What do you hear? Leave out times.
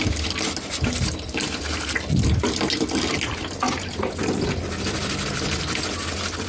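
Scrub brush scouring a metal fan part in soapy water, with water sloshing and dripping and short knocks throughout.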